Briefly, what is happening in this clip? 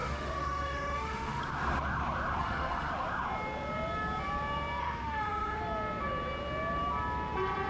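Several fire engine sirens sounding at once.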